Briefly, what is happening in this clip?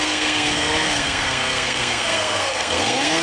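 Stihl chainsaw cutting a notch into a log, the engine note dropping as the chain bogs into the wood and rising again as it revs free, over and over.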